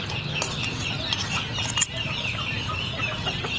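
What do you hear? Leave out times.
Chickens in the yard clucking and cheeping, a rapid run of short high chirps that goes on without a break. A few sharp clicks come from utensils at the cooking pot.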